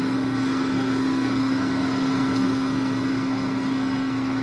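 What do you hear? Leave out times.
Heavy diesel engine of a fire appliance running at a constant speed, a steady low drone, as the 64m turntable ladder is held extended.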